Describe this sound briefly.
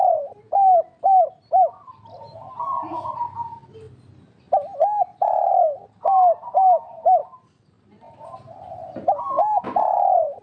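Spotted dove (derkuku) cooing over and over in the local 'kuk 3' style.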